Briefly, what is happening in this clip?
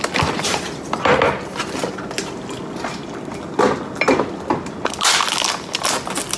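Plastic grocery bags and food packaging crinkling and rustling as groceries are handled and unpacked, with scattered light knocks of items set down on the counter.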